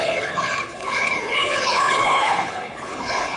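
Children in a crowd shouting and calling out in high-pitched voices, with a murmur of crowd chatter beneath.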